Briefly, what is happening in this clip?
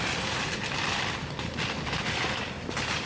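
Dry corn stalks crackling and rustling with many sharp snaps as a shot whitetail buck crashes away through a standing cornfield.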